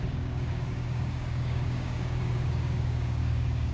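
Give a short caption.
Cabin sound of a LOTES city bus under way: a steady low engine drone with road rumble.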